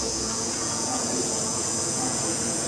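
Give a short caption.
Steady high-pitched chorus of insects, likely crickets, running throughout.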